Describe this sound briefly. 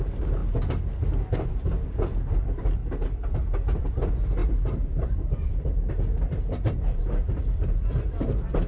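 Passenger train car rolling along the track, heard from aboard an open-sided car: a steady low rumble with many sharp clicks and knocks from the wheels and running gear.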